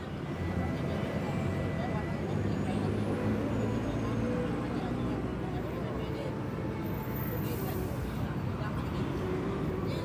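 Road traffic on a busy street: a vehicle engine running close by with a steady low hum under general traffic noise, and a brief hiss about seven and a half seconds in.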